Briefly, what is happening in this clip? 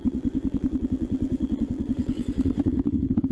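Off-road trail motorcycle engine running steadily throughout.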